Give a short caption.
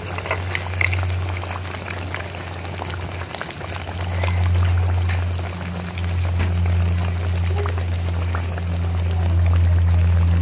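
Battered banana slices deep-frying in hot oil: a steady crackling sizzle of fine pops.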